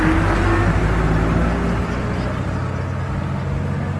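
Diesel engine of a Mitsubishi Colt Diesel dump truck running steadily, a little quieter after about two seconds.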